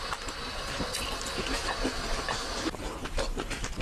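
Eggshell crackling and small clicks as a boiled egg is peeled by hand close to the microphone, in a dense, irregular run of crackles.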